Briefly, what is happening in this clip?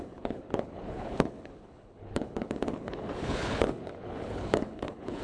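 Fireworks exploding in the sky.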